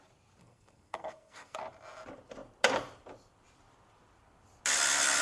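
A few handling clicks and a sharp knock of parts being fitted, then, about four and a half seconds in, a cordless electric ratchet running steadily and loudly, driving a bolt home during reassembly.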